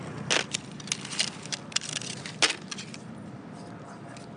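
Scattered sharp clicks and clinks of small hard objects being handled, a few separate knocks with the loudest about halfway through and near the end.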